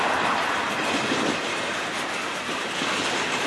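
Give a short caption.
Double-stack intermodal freight train rolling past with a steady rumble and clatter of steel wheels on the rail.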